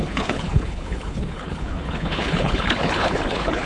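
Wind buffeting the microphone over choppy sea water splashing and slapping against a fishing kayak's hull, with scattered short splashes.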